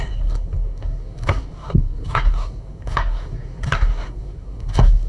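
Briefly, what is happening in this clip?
Kitchen knife slicing peeled zucchini on a plastic cutting board.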